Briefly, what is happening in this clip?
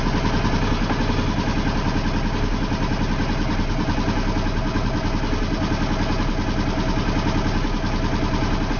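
Polaris Ranger UTV engine idling steadily.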